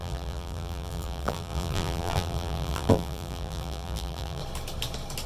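Low steady hum with a few scattered clicks, including one louder knock about three seconds in and a small cluster of clicks near the end.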